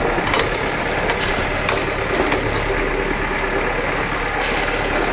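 Steady rush of water and wind as a sailboat moves through the sea, with a few sharp clicks about half a second in and again a little later.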